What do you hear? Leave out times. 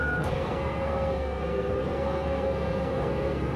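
Komatsu D31EX crawler dozer's diesel engine running under load as the machine pushes dirt with its blade.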